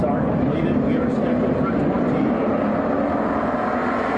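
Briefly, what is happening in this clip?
A field of dirt-track street stock race cars running together in a pack, their engines making one loud, steady drone.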